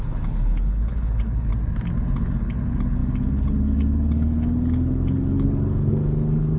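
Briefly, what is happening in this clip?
BMW roadster on the road with the top down, wind and tyre rumble throughout. The engine hums at a steady speed.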